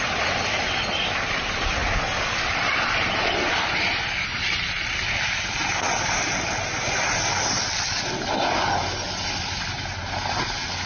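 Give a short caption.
Steady hissing rush of water jetting from a broken water pipe, with a few louder splashes.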